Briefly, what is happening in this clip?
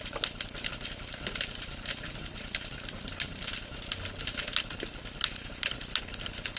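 Underwater ambience over a rocky seabed: a dense, steady crackle like frying.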